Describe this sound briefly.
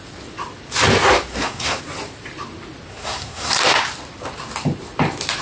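Plastic cling wrap crinkling and rustling in irregular bursts as it is pulled off the roll, stretched and pressed over a bowl.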